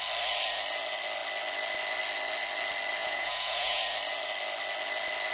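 Alarm clock bell ringing in a continuous, steady metallic jangle.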